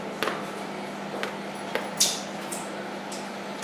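A few light taps and a brief scrape of paint being laid onto a canvas, over a steady low hum in the room.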